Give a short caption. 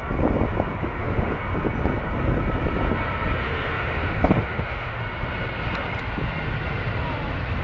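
Boeing 737's twin CFM56 turbofan engines at takeoff power as the jet accelerates down the runway: a steady jet rumble with a whining fan tone. Wind buffets the microphone in low thumps.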